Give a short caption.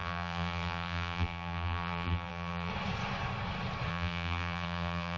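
John Deere S670 combine harvester running steadily under load while harvesting corn: a continuous engine and machinery drone with a thin steady whine and a surging hiss, broken by a few brief thumps.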